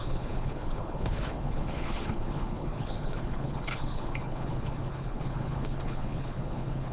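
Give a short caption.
Steady, high-pitched chorus of insects trilling without a break, over a low steady hum, with scattered short rustles and clicks.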